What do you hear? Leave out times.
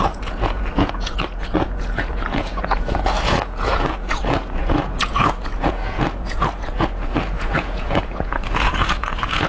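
Close-miked biting and chewing of a blue corn-cob-shaped jelly sweet: a dense, continuous run of sharp clicks and crunches as the kernels are bitten off and chewed, with a steady low hum beneath.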